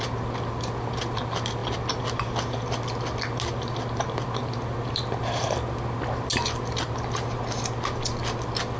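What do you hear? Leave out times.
Close-up eating sounds of a bowl of phở.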